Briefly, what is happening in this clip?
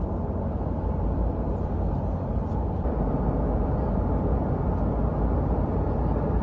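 Steady cabin noise of a Boeing 717-200 in flight: a dense rush of air with a low drone from its rear-mounted Rolls-Royce BR715 engines.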